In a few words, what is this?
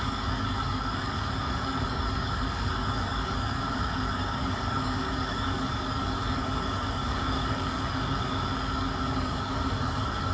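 simmering pot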